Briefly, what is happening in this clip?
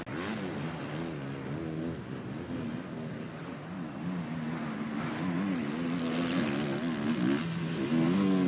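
Enduro motorcycle engines revving hard, pitch rising and falling over and over as the riders accelerate and shift gears through the turns of a dirt course.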